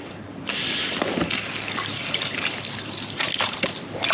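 Water trickling and sloshing in an ice-fishing hole as a Garmin LiveScope sonar transducer pole is handled, with a few sharp knocks from the metal pole and its mount in the second half.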